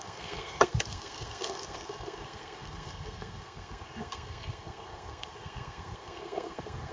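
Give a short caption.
Steady low rumble of distant machinery.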